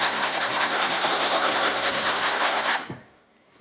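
Sanding block rubbed back and forth over dried joint filler on a papier-mâché-covered cardboard surface, in quick, even strokes. The sanding stops about three seconds in.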